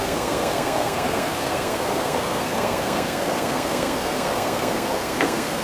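Steady, even rushing noise of a city's ambience after rain, with one faint click near the end.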